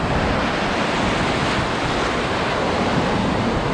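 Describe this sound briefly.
Waves breaking and washing around the wading angler in the surf, a loud steady rush, with wind on the microphone.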